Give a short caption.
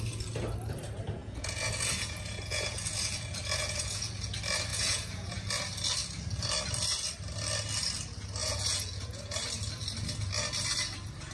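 Repeated metallic clinking and scraping as steel lifting chains rattle against a truck's rear axle housing while it is moved, over a steady low hum.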